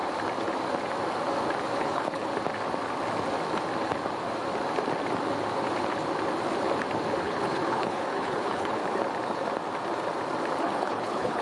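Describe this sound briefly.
Heavy typhoon rain pouring down in a steady, dense hiss.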